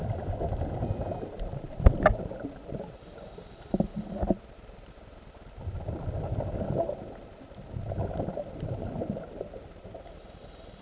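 Scuba diver's exhaled bubbles from the regulator, heard underwater as low burbling rushes in three spells. A sharp click about two seconds in and two knocks a couple of seconds later.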